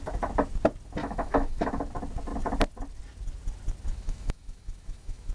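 Paint brush wet with odorless paint thinner being whacked to knock the thinner out of its bristles: a quick run of knocks, about six a second, lasting a little under three seconds. A low steady hum runs underneath.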